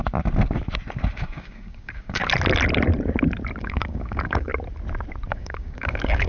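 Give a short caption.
Water sloshing and gurgling against an action camera's waterproof housing as it is held at and under the surface, with many sharp knocks and clicks from the housing.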